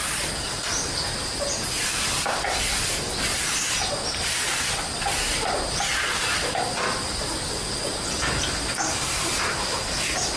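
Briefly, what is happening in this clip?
A paintbrush swishing anti-mold paint onto wooden wall planks in irregular strokes, some short and sharp.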